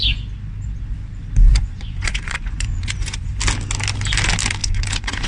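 Hands rummaging in a plastic bag of Lego bricks: crinkling plastic and small bricks clicking against each other, starting with a thump about one and a half seconds in and running densely to the end. A single short high chirp sounds near the start.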